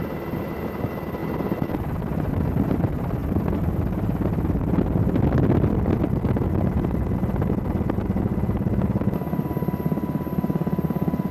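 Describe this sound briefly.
Helicopter rotor and turbine noise heard from aboard the aircraft filming, a steady drone with a constant whine over it.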